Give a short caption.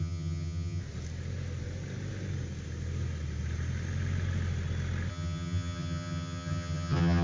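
Toyota Land Cruiser HZJ105's 1HZ diesel straight-six working slowly over a rough dirt track in low gear, heard from outside the vehicle.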